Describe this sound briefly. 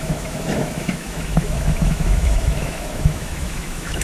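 Muffled underwater ambience picked up by a camera held below the surface.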